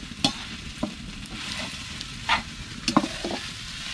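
Metal spoon stirring grated young coconut in a metal pan over a wood fire, scraping and clinking against the pan a few times at irregular intervals, over a steady sizzle. This is the cooking of bukayo (Filipino coconut candy), before the sugar is added.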